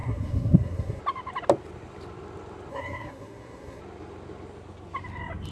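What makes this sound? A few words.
turkey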